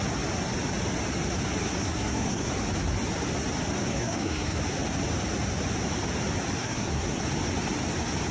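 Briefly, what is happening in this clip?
Fast-flowing mountain river rushing steadily over its bed, a constant even roar of water with no breaks.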